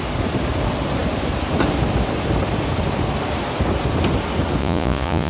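Paper tube making machine running: a steady, loud mechanical noise, with a faint click about one and a half seconds in.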